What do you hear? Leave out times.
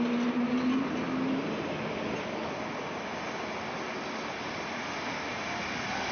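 Airbus A220-300 jet's Pratt & Whitney PW1500G geared turbofans.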